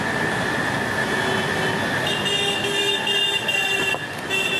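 Loud, steady rumbling noise. About two seconds in, a high squealing whine joins it and stops shortly before the end, with a sharp click just after the four-second mark.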